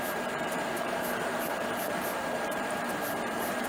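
Wooden spoon stirring flour into a wet yeast dough mix in a glass bowl: faint soft scraping with an occasional light tap, over a steady hiss.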